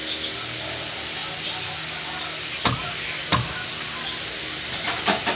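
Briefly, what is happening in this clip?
Light knocks and taps on a wooden door frame while it is checked for plumb with a spirit level.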